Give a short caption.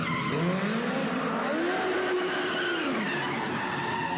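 Smart car fitted with a Suzuki Hayabusa GSX1300R inline-four motorcycle engine, revving hard and dropping back again and again, its pitch rising and falling several times, with tyres squealing.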